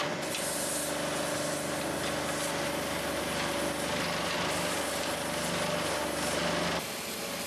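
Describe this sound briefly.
Pressure washer running with a steady hum while its high-pressure water jet blasts scale off the stay bolts inside a steam boiler's firebox water space, with water splashing and pouring out of a washout hole. The hiss of the spray shifts in tone several times.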